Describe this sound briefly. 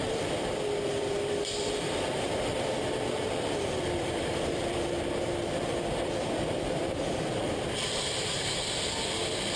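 Kenworth T300 tri-axle dump truck on the move, heard from a camera mounted beside its rear wheels: engine running with tyre and road noise. The noise shifts abruptly several times.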